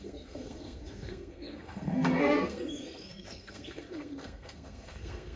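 A sheep bleats once, about two seconds in, with a few fainter short calls around it.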